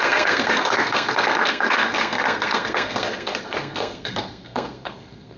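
Audience applauding, the clapping thinning out and dying away over about five seconds, with a few last claps near the end.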